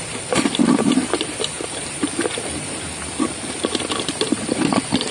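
Hands handling a small red container, making scattered small clicks and knocks, with one sharper knock about five seconds in. A faint steady high tone runs underneath.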